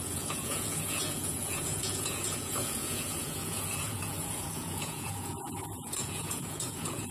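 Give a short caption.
Toasted bread cubes sizzling in hot caramel syrup in a stainless steel pan while chopsticks stir them, with sharp taps and clicks of the sticks against the pan.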